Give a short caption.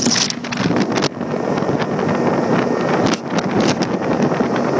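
Motorboat under way, its running mostly buried under loud wind buffeting the microphone.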